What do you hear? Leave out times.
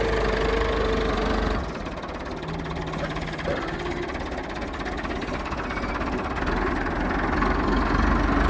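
IMT 577 DV tractor's diesel engine running steadily under load while pulling a three-shank subsoiler through the ground.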